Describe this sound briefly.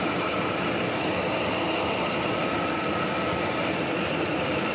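Vertical milling machine running.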